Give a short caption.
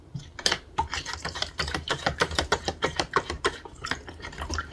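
A spoon scraping inside a plastic sauce packet, the packet crinkling and clicking.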